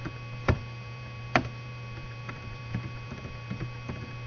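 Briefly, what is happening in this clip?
Computer keyboard typing: sparse, irregular keystrokes over a steady electrical hum.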